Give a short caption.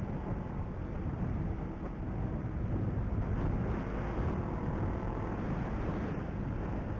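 Motorcycle being ridden on the road: a steady rush of engine and road noise.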